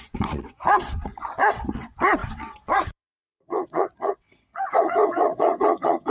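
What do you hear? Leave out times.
Several dogs barking fiercely, one after another.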